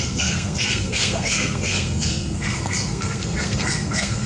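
A rapid run of short, harsh squawking animal calls, about three a second, stopping near the end.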